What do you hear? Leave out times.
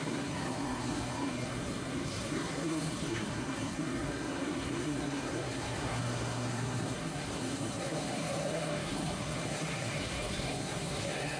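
Woodmaster WM-1500-3CNC three-spindle CNC drilling and mortising machine running, its spindles cutting into wooden boards. A steady machine hum.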